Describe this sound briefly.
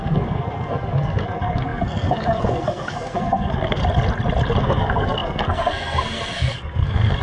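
Scuba diver breathing through a regulator underwater.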